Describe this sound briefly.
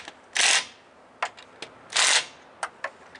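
Hand ratchet and socket snugging down a truck wheel's lug nuts: four short bursts of rapid ratchet clicking, with scattered single metallic clicks between them.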